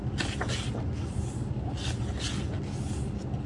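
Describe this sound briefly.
Glossy photobook pages being turned one after another.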